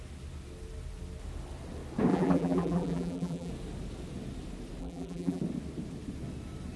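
Thunderstorm: a steady low rumble of rain and storm, with a sudden thunderclap about one and a half seconds in that rolls away over a second or so, and a smaller rumble of thunder near the end.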